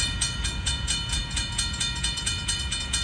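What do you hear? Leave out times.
US&S mechanical railroad crossing bells ringing steadily with rapid, even strokes.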